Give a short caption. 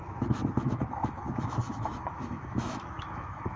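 A spoon stirring black-eyed peas and bacon in water in a crockpot: swishing water with irregular knocks and scrapes of the spoon and peas against the pot.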